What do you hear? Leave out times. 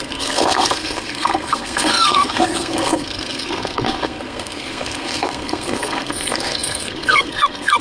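A puppy whimpering.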